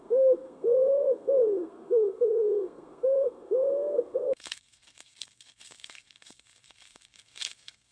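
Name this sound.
cattle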